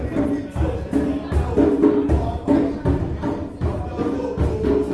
VHS, Hamm, Germany - Welcome with drums...
Yemi Ojo welcomes the guests with drums...
These recordings were made during the "Empowerment Day" of Yes-Afrika e.V. in Hamm, Germany.